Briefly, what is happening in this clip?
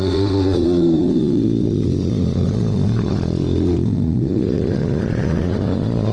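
Pit bike engine heard from onboard, revving up and down through a lap. The revs climb in long pulls and fall sharply off the throttle several times, as the bike accelerates out of corners and slows into them.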